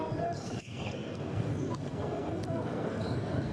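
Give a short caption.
Basketballs bouncing on a hardwood gym floor, with short high sneaker squeaks, over a steady hubbub of many people talking. The sound echoes as in a large hall.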